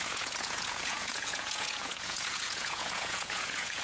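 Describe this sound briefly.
Mass start of ice-marathon racers on lake ice: a dense crackling, scraping noise of skate blades and tyres on the ice that slowly fades as the field moves off.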